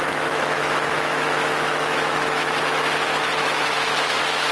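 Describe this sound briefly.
Steady drone of a small aircraft's engine in flight, a constant hum under heavy wind rush over the microphone.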